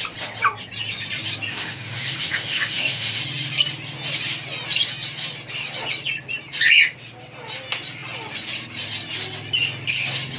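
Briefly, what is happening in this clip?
Many birds chirping and calling at once, with sharp louder squawks now and then.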